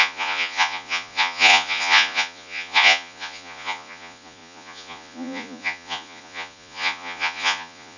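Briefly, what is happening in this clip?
Makeup cases and tubes being rummaged through.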